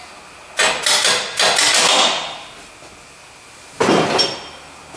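A hammer taps a new upper ball joint down into the steering knuckle, seating it so the pinch bolt can pass through the knuckle's slot. There is a quick run of about eight sharp metal strikes, then two or three more about four seconds in.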